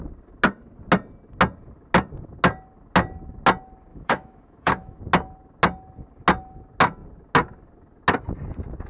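Hammer blows on the steel tailgate latch of a wooden farm trailer: about fifteen sharp metallic strikes, roughly two a second, some ringing briefly. Near the end the blows stop and the knocked-loose tailgate drops open, with manure sliding and spilling out in a rumbling scrape.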